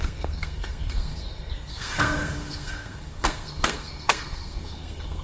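Outdoor ambience with wind rumbling on the microphone, a few scattered sharp clicks or taps, and a brief faint call about two seconds in.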